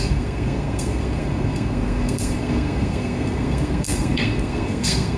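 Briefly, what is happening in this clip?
Scattered sharp clicks and cracks of steamed mud crab shell being snapped and picked apart by hand, with small clinks of dishes.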